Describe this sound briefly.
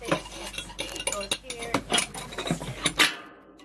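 Scattered metallic clinks and knocks of the emergency hand bilge pump's removable handle being stowed back into its snap clips.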